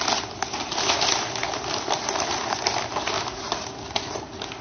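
Newspaper packing crinkling and rustling as it is pulled apart and unwrapped by hand, a dense run of crackles throughout.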